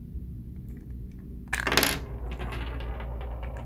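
A AA battery pried out of a TV remote's battery compartment pops free and clatters onto a wooden desk about two seconds in, rattling briefly after the drop; faint plastic clicks come before it.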